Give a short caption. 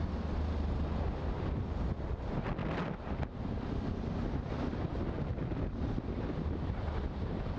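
Motorcycle engine running under way in traffic, its note steadying and shifting as the rider speeds up and eases off, with road and wind noise on the microphone.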